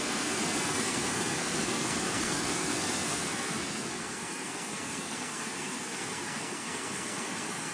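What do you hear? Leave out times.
Flash-flood torrent of muddy water rushing over rocks.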